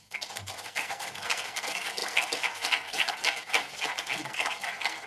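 Audience applauding: a dense patter of many hands clapping that starts just after the beginning and thins out near the end.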